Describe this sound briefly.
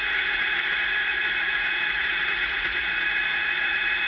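Sportsman dirt-track race car rolling at a slow, steady pace, heard from inside the cockpit: a steady high-pitched whine over a low rumble.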